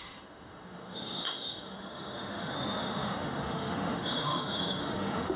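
Dry chana dal tipped from a small steel bowl into a plastic bowl, a sharp click about one and a half seconds in, then water poured from a plastic bottle onto the dal, splashing steadily.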